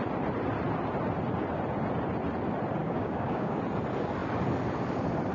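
Steady rush of wind buffeting the microphone, mixed with road noise from the moving vehicle. A motorcycle passing close by adds a little hiss near the end.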